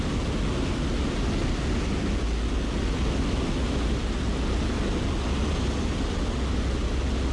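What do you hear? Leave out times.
Steady, loud rushing of a spillway waterfall, with wind rumbling on the microphone.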